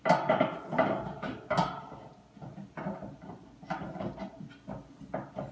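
Irregular metal knocks and clatter as a steel leg is worked onto the frame of a stainless-steel honey extractor.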